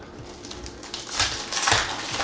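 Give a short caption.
Foil trading-card pack crinkling and tearing as it is opened by hand, in several short crackling bursts.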